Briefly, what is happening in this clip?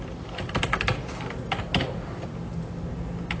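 Typing on a computer keyboard: irregular runs of key clicks with short pauses between them, over a steady low hum.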